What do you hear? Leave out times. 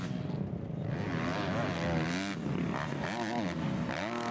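Kawasaki motocross bike's engine revving up and dropping off again and again as it is ridden over supercross jumps and through turns.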